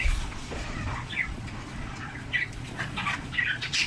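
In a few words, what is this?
dog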